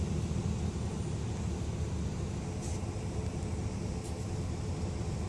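Steady low rumble of a car's engine and tyres rolling slowly, with two faint clicks in the second half.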